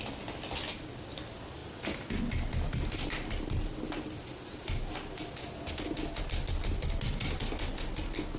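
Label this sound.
sponge dabbing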